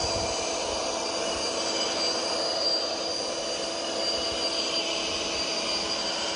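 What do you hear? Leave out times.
Small handheld Milwaukee blower running at one constant speed, a steady whine over a rush of air.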